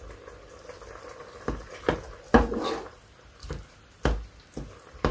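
Wooden spoon stirring ground meat in coconut milk in a metal pot, knocking against the pot about half a dozen times at irregular intervals, with a soft wet squish of the stirred liquid.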